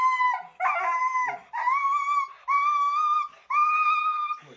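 Siberian husky giving a run of about five high, drawn-out howling cries, each under a second, with short breaks between them: a dramatic protest at being restrained by the muzzle.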